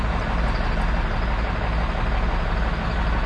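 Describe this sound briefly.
Diesel engine of a tracked excavator running steadily at a constant speed, a low even hum with no change in pitch.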